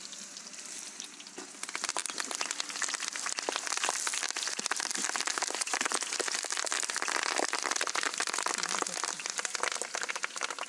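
Hot oil sizzling and crackling in a black iron kadai over a wood fire, turning much louder and busier about one and a half seconds in as fresh green leaves go into the oil.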